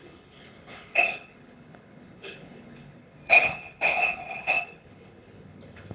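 Stainless-steel tumbler and utensils clinking as they are set down among other steel dishes. There is one clink a little over half a second in, then a lighter tap, then three louder ringing clinks close together around the middle.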